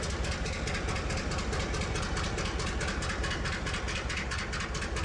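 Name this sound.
diesel locomotive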